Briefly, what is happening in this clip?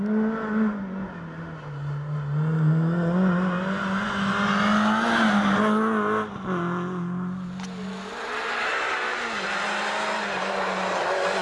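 Renault Clio RS rally car's four-cylinder engine revving hard on a stage, its pitch climbing in long pulls and dropping at each gear change.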